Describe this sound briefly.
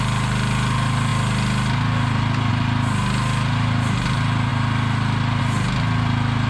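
AGT QH12R mini excavator's engine running steadily as the machine is worked, its pitch dipping and recovering slightly a few times, with occasional faint knocks.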